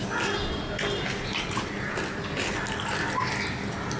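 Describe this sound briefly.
Close-up eating sounds of two people eating rice and curry by hand: wet chewing and lip smacking with scattered short clicks, over a steady low hum.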